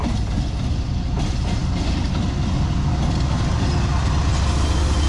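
A diesel locomotive hauling a freight train passes slowly, at about 26 km/h. Its engine gives a deep, steady rumble that grows a little louder as it draws close.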